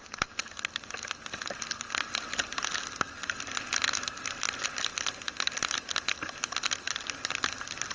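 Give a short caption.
Rain striking the housing of a motorcycle-mounted camera: a dense, irregular crackle of sharp ticks, with no engine note heard.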